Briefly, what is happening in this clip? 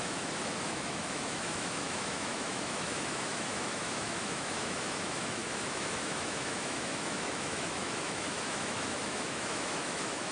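Flood-swollen river pouring through a dam and churning in whitewater below it: a steady rushing, recorded on a cellphone.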